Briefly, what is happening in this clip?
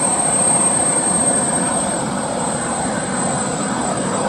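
Model turbine, a JetCat P300, of a large-scale RC F-104 Starfighter jet running at low power while it taxis: a high-pitched whine over a steady rush.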